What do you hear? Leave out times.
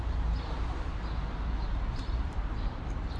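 Geese honking in a short run of notes late on, with small birds chirping throughout.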